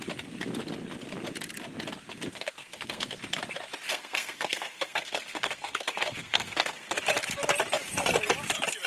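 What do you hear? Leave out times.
Hooves of a team of draft horses clopping on a paved towpath as they walk.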